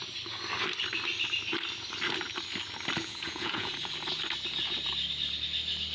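Live papuyu (climbing perch) flapping and splashing in shallow water in a plastic tub while a hand rummages among them: a run of irregular wet slaps and patters.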